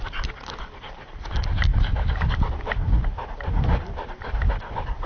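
Welsh Springer Spaniel puppy panting close to a collar-mounted camera, the breaths getting stronger about one and a half seconds in, with scattered light clicks.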